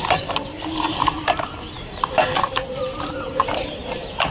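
Hard plastic toy parts clicking and knocking as they are handled: scattered small clicks, with a sharper knock about halfway through and another near the end.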